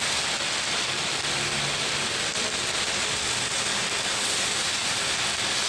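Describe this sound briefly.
Cut-up steak sizzling steadily on a hot Blackstone flat-top griddle.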